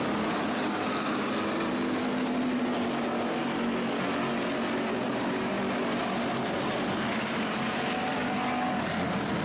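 Several dirt-track stock cars racing past with their engines running hard, a loud, steady engine drone.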